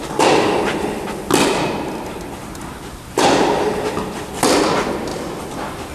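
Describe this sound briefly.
Tennis balls struck by rackets in a steady baseline rally.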